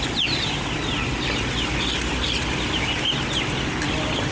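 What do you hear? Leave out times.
A dense chorus of many birds chirping from trees, short quick falling chirps overlapping without a break.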